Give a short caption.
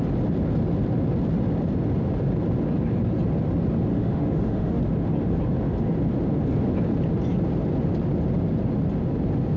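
Steady low rumble of an Airbus A321 rolling along the runway after touchdown, heard inside the passenger cabin.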